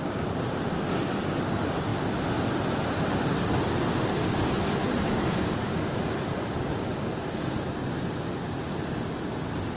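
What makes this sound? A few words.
ocean surf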